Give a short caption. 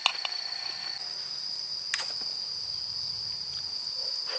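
Insects trilling steadily at a high pitch, with a few sharp clicks of metal chopsticks against the aluminium mess tin.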